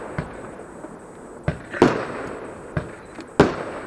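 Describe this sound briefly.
Fireworks going off: aerial shells bursting in about ten sharp bangs at irregular intervals, each trailing off in an echo.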